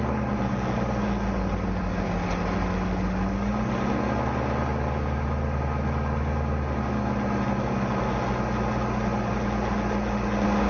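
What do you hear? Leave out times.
A Streak Shadow microlight's engine and pusher propeller, heard from the open cockpit, running steadily on the approach to land.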